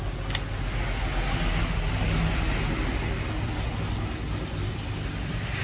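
Low hum and noise of a passing road vehicle, swelling over the first few seconds and easing off, with a light click about half a second in.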